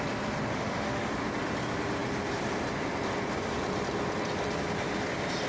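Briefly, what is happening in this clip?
Vehicle driving slowly along a narrow road, heard from inside the cab.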